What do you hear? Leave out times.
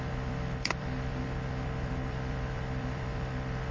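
Computer mouse button clicks: four single, sharp clicks at uneven intervals over a steady faint electrical hum.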